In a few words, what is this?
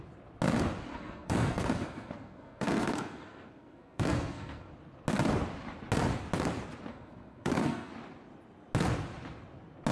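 fireworks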